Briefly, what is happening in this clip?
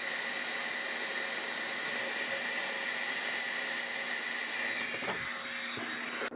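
Hand-held hair dryer running steadily, blowing hot air into a freezer's iced-up vents to melt the ice: a constant whirring hiss with a steady hum.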